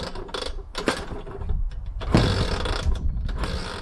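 Small vintage scooter being kick-started: repeated loud mechanical clattering strokes roughly a second apart.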